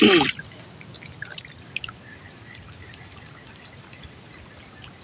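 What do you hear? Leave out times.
A casting stroke with a spinning rod and reel.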